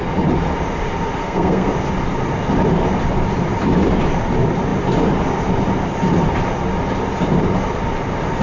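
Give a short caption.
JR Hokkaido 733 series 3000-subseries electric multiple unit running at speed, heard from inside a car.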